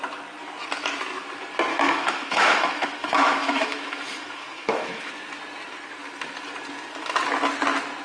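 Vertical slow juicer running with a steady low hum as its auger crushes pieces of fresh turmeric root, giving irregular cracking and snapping. Two sharp cracks stand out about two and three seconds in.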